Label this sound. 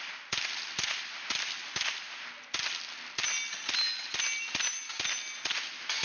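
rifle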